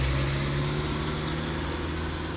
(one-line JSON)
{"title": "坂里村, Beigan Township - Small village", "date": "2014-10-13 15:35:00", "description": "Small village, Small square in the village of roadside", "latitude": "26.22", "longitude": "119.97", "altitude": "17", "timezone": "Asia/Taipei"}